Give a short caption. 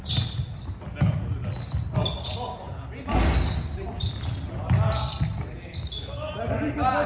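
Basketball bouncing on a hard sports-hall floor during a game.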